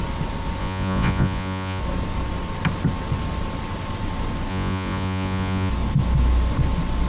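A computer mouse clicking: a single click just after the start, then two double-clicks about a second and a half apart, over a steady electrical hum.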